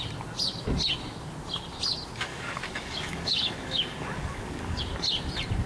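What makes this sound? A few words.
bird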